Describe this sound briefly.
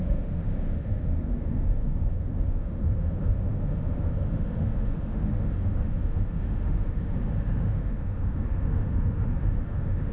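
Road and engine noise inside a moving van's cabin.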